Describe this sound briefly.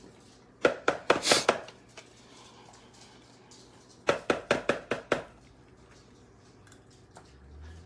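Wooden spatula knocking against the side of an enamelled pan while stirring a thick sauce.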